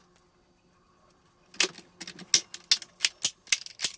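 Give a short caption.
Plastic clicking and rattling as the gauge face and plastic frame of a 2005 Chevy Express instrument cluster are fitted onto its circuit board by hand.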